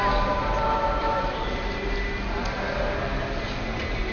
New Taipei City, Taiwan - in the hospital
8 November